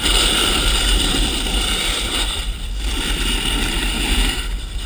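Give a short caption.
Snowboard sliding and carving over packed snow, with wind buffeting a pole-mounted GoPro's microphone: a steady rushing noise over a low rumble that drops away briefly a few times.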